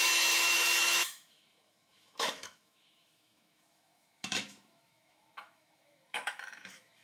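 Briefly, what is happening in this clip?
Countertop blender puréeing watermelon chunks into juice.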